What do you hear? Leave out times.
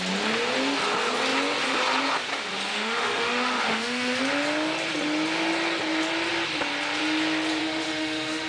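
Drift car's engine revving hard while the car slides round a wet track, the pitch climbing and dropping again and again in quick rises.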